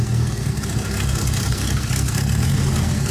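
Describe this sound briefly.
Turbocharged VW Voyage engine with a straight-through exhaust, warming up.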